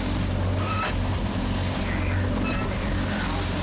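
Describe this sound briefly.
A boat engine running steadily as the hull drives through choppy waves, with the rush of spray and wind buffeting the microphone, and a few brief slaps or knocks.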